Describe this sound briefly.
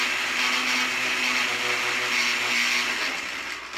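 Countertop jug blender running at speed, pureeing a thick green smoothie of frozen banana, spinach, avocado and milk.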